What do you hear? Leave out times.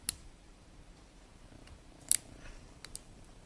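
Lock pick clicking and scraping against the pin tumblers of an ABUS Titalium padlock, worked from the back pins under light tension from a tension wrench.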